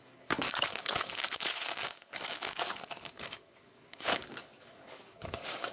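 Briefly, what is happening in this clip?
Clear plastic trading card pack wrapper crinkling as it is torn open and handled, in irregular bursts that stop and start several times.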